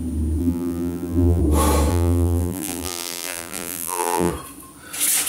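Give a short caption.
A man breathing hard during exercise.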